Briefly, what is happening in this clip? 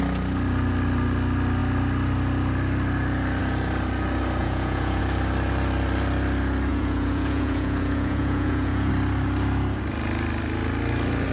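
Quad bike engine running steadily while it is ridden along a farm track.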